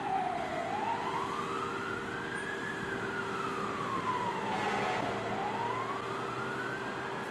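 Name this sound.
siren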